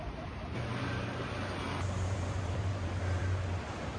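Steady low mechanical hum over the general din of a busy transit station. The hum starts about a second in and stops just before the end.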